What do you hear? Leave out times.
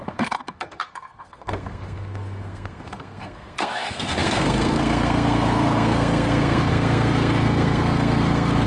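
Knocks and clicks of a plastic gas can and fuel cap being handled while filling the snowblower.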